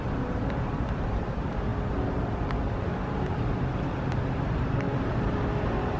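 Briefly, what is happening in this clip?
Stormy city ambience: a steady low rumble of traffic and wind, with scattered sharp ticks through it.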